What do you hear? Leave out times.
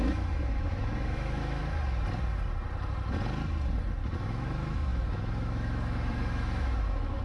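Polaris Scrambler XP 1000 ATV's twin-cylinder engine revving up and easing off repeatedly as the quad is driven through shallow water and mud.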